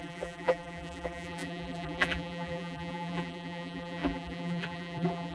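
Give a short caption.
A white reinforced livewell hose being pulled by hand through an opening in a fiberglass boat hull, knocking and rubbing against the hull.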